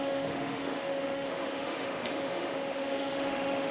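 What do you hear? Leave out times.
Robinair Cooltech 34134Z A/C recovery machine humming steadily with two held tones. A few light clicks sound.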